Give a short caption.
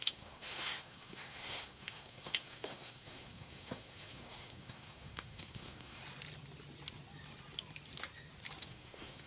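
Disposable-gloved hands handling a fuel pressure gauge, its adapter and rubber fuel hose: irregular small clicks, taps and crinkly rustles.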